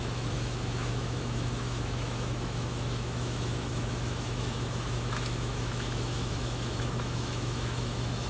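Steady low mechanical hum, like air-conditioning running, with a few faint knife scrapes as meat is cut from the bone.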